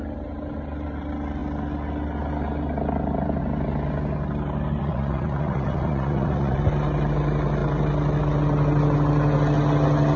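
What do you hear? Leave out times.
Leonardo helicopter flying low directly overhead.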